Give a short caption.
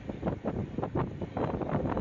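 Wind buffeting the microphone aboard a moving river tour boat, over the boat's steady low running noise, with indistinct talk of people aboard.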